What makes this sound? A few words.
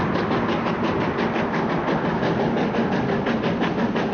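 steam locomotive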